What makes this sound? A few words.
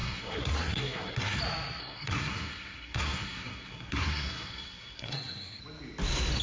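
basketball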